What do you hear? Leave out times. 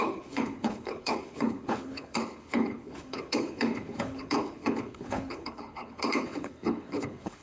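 A fast, irregular run of mechanical ratchet-like clicks with rubbing underneath.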